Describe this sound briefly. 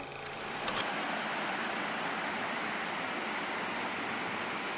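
Steady rushing of a small forest stream flowing over rocks.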